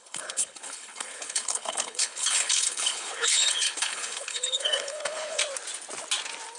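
Hens clucking, with one drawn-out call that rises and falls about two-thirds of the way in, over footsteps on dry dirt and a few light clicks.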